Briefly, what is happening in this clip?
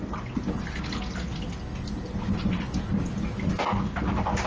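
Dishes being washed by hand in a stainless steel sink.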